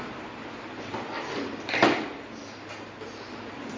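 A single sharp knock about two seconds in, like something hard set down or struck on the wooden workbench, over a steady low hum and faint handling noise.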